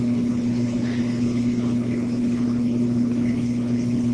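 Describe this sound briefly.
Steady low electric hum of reef aquarium pumps running, with a light hiss of moving water.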